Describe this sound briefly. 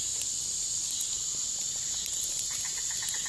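Insects chirring steadily in a high, even tone.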